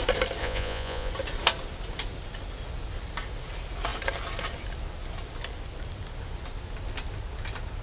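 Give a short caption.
Lit coconut charcoal pucks sliding out of a metal chimney starter into a steel grill ring, clinking and clattering against the metal and each other in irregular knocks.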